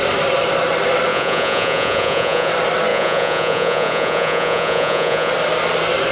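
Handheld hair dryer running steadily: an even rush of blown air over a low motor hum.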